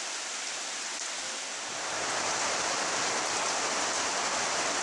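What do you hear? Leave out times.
Steady rain falling and pattering on a wooden deck, railing and gas grill, with scattered sharp drips.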